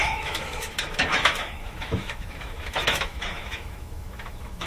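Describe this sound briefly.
Hands pulling and feeding electrical wires through the sheet-metal top panel of an AC condenser: scattered rustles, scrapes and clicks of handling, busiest in the first two-thirds, over a low steady background rumble.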